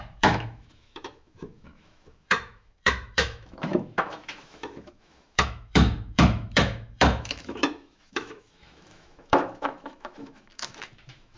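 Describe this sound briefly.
Hammer knocking on a wooden laminating form to break it apart from a freshly fiberglassed tank flange.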